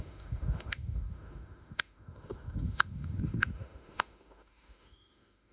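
Steady high chirring of insects, with low rumbling and five sharp clicks about a second apart; the rumbling and clicks stop about four and a half seconds in.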